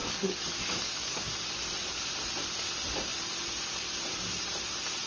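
Steak frying in a pan, a steady sizzle.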